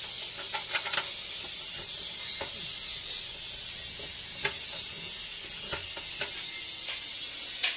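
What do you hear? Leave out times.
BNC cable connectors being twisted and pushed on and off the rear sockets of a Hikvision CCTV DVR: scattered small metallic clicks.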